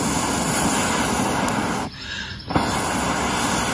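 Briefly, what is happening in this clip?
Long, steady blows of breath pushed through a pocket bellows, a telescoping metal tube, into hot campfire coals to fan them back into flame.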